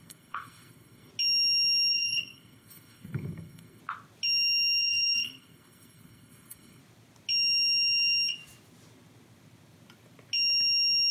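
Geeni SS003 water leak sensor's alarm beeping: a steady high beep about a second long, repeated every three seconds, four times, because its probe is sitting in water and it has detected a leak. Two short sharp clicks fall between the beeps.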